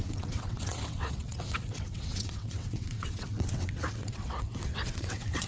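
A basenji and a Shetland sheepdog puppy play-fighting on dry dirt and grass: scattered scuffles of paws and bodies, with a short louder sound just before the end.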